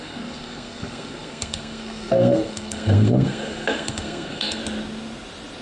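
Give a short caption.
Scattered computer keyboard clicks over a steady low electrical hum.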